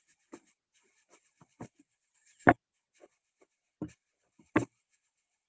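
Irregular knocks and scratchy rustles of dry nest grass as a greater coucal moves in its nest right up against the microphone, the two loudest about two and a half and four and a half seconds in. A faint, fast high ticking runs underneath.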